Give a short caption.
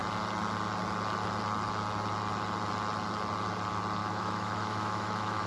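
Paramotor engine and propeller running steadily in flight, a constant droning engine note.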